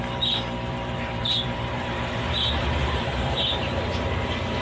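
A short, high chirp repeating about once a second over a steady electrical hum.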